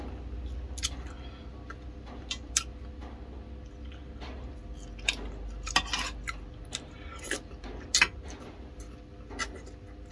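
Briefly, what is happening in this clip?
Metal spoon clinking and scraping against a ceramic bowl, with close-up chewing and eating sounds, over a low steady hum.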